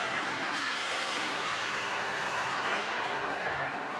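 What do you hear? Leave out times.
Steady, loud rushing din of an indoor ice hockey rink, with a few faint sharp clicks of play on the ice.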